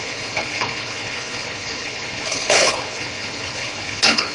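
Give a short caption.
Metal spatula stirring and scraping chicken and spice paste around a wok, with irregular clanks and scrapes against the pan over a low, steady sizzle.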